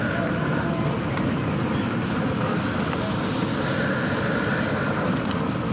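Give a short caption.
Insects chirring in a steady, high, rapidly pulsing chorus.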